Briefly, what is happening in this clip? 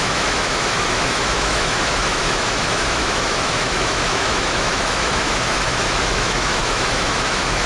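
Steady rushing noise inside a moving passenger train car running at speed, with a low rumble from the wheels on the track.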